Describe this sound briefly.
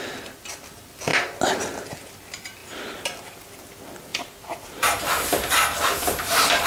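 Floor pump with a pressure gauge inflating a bicycle tyre's inner tube.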